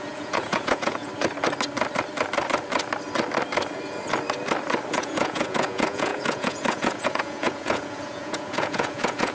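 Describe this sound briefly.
Kitchen knife slicing bitter gourd thinly on a cutting board.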